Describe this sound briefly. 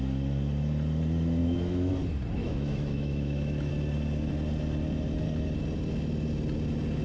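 Honda CB750 K0's air-cooled inline-four through a Delkevic stainless 4-into-1 megaphone exhaust. It is first blipped several times from idle.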